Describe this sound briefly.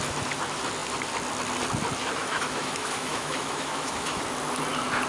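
Two dogs, a Chinese crested powder puff and a mixed-breed dog, playing tug-of-war with a knotted rope toy on grass: quiet scuffling and rustling with many small clicks, and faint dog sounds of play.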